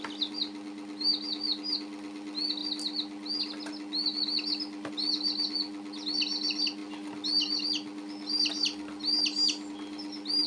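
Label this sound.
chick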